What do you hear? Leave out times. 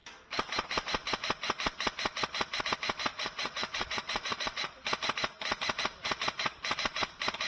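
Airsoft guns firing: a few scattered shots and clicks.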